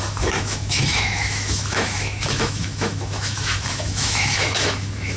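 Hands kneading, squashing and pressing homemade glue slime on a plastic tablecloth: soft sticky squelches and slaps, the loudest about half a second in and just after four and a half seconds in, over a steady low hum.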